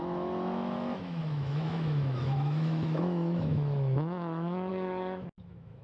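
Rally car engine on a stage, revs climbing, then dropping and holding low for a couple of seconds before rising sharply again under acceleration. The loud engine sound cuts off abruptly near the end, leaving a much fainter engine.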